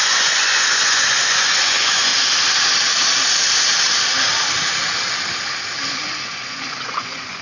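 Water poured into a hot steel karahi of spice-fried rice, hissing and sizzling as it hits the hot pan and oil. The hiss slowly dies down as the pan cools under the water.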